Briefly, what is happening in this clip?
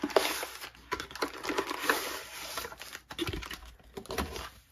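Small cardboard box opened at its tuck flap and a plastic-wrapped canvas roll slid out.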